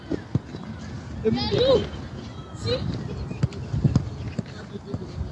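Children's voices shouting and calling out across a football pitch in short high-pitched calls, with a few sharp thuds of a football being kicked.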